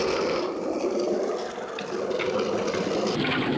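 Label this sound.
skateboard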